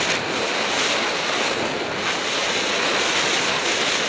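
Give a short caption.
Wind buffeting the microphone of a bike-mounted camera on a fast road-bicycle descent.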